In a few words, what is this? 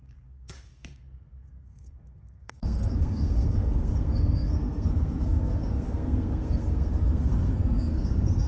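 car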